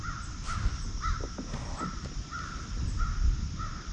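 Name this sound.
crow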